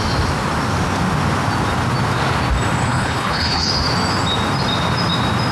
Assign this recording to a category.
Soundscapes > Nature